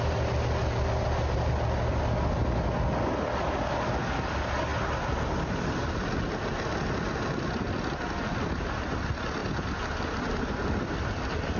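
Engine of a homemade fast boat running steadily at speed, heard from on board together with water spray rushing along the hull.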